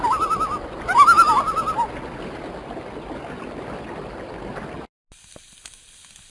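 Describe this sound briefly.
Common loon giving its quavering tremolo call.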